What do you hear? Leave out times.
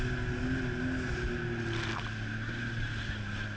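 Sea-Doo jet ski engine running under way, muffled by the camera's waterproof case, over the hiss of water and spray along the hull.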